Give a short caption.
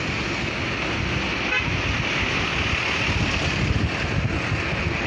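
Steady rush of road and traffic noise heard from a moving vehicle on a busy road: engines and tyres blended into one continuous sound.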